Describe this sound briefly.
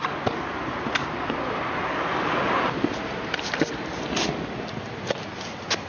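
Stunt scooter wheels rolling over paving slabs.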